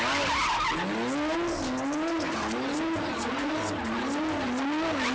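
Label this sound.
sports car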